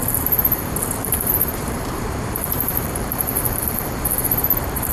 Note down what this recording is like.
Recorded in a canoe under the Congress Bridge with a Marantz PMD661 and a pair of DPA4060s